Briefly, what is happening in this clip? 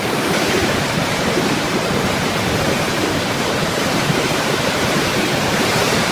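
Steady wind noise on the microphone over rushing, splashing lake water.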